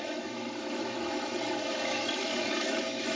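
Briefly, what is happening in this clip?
Pressure washer spraying water against a car's underside: a steady hiss of spray over a constant hum from the machine.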